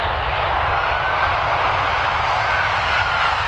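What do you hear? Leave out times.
Airbus A340's four jet engines as it touches down, a broad rushing noise.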